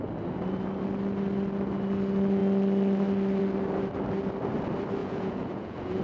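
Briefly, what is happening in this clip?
RC airplane's motor and propeller droning steadily, heard from a camera on board, with wind rushing over the microphone.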